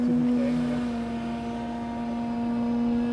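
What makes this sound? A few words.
model airplane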